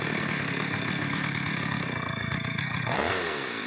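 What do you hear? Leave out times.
Two-stroke chainsaw cutting wood at high throttle.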